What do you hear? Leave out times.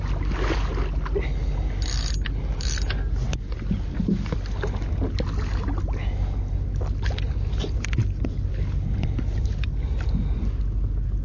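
Water splashing and gear knocking against a kayak as a hooked red drum is brought alongside and lip-gripped.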